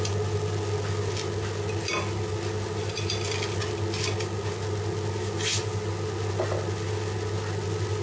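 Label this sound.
fork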